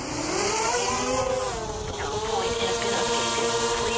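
DJI Mavic Mini quadcopter's motors and propellers spinning up for takeoff: a buzzing whine that rises in pitch over the first second, dips briefly, then settles into a steady hover tone.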